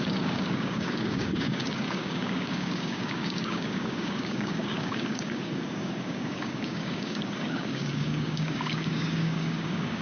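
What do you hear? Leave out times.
Mallard ducks dabbling and paddling in shallow water, a steady wet splashing and pattering scattered with small clicks.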